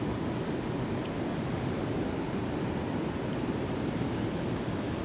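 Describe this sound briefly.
Creek water rushing over rocks below a small spillway.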